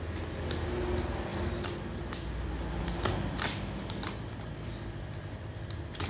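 Knife filleting a red stumpnose, the blade worked along the backbone and rib bones with scattered clicks and scrapes, over a steady low hum.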